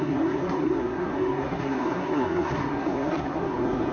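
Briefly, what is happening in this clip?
Textile waste tearing machine running.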